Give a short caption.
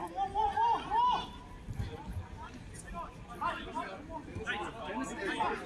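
Men shouting and calling to each other during a five-a-side football game.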